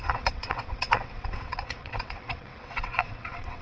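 A run of short, irregular light clicks and taps, several a second, with no steady rhythm.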